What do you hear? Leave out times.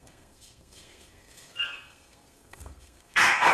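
Five-week-old West Highland white terrier puppies barking.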